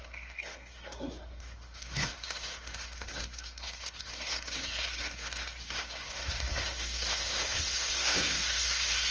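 Plastic zip-top bag crinkling as raw ground beef is pushed out of it, then, about six and a half seconds in, a steady sizzle as the beef lands on a hot flat-top griddle and starts to brown.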